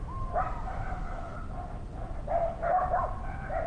Soundscapes > Nature
Ambience Night StrangeWithDogsBirdWhistle
Record - Zoom h1n. I was interested in bird sound at night, and decided to recorded it part 1